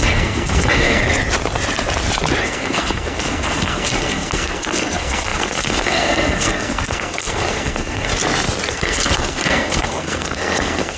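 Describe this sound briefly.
Footsteps of hikers climbing a steep slope of grass and patchy snow: boots scuffing and crunching in an uneven rhythm, with trekking poles striking the ground.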